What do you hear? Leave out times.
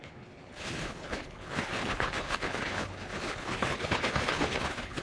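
A thin plastic bag crinkling and rustling hard as chicken pieces are shaken inside it with a powdery coating.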